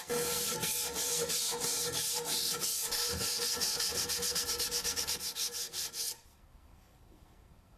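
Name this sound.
metalworking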